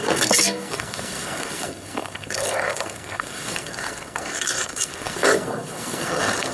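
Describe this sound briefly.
Utensils clinking and scraping against dishes in short, irregular bursts, with soft rustling, as food is dished up and mixed.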